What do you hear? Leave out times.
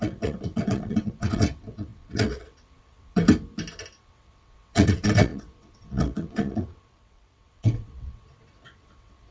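Steel pliers and the small steel parts of a sewing machine's thread tension assembly (disc, washer, spring) clicking and scraping together as they are fitted onto the tension stud.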